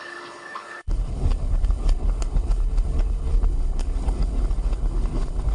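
Dashcam audio: faint steady tones, then an abrupt cut about a second in to loud, low rumbling driving noise with wind buffeting the microphone and constant crackle.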